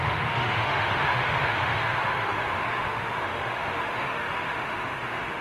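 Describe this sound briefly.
Boeing 787 Dreamliner's twin turbofan engines at takeoff thrust during the takeoff roll.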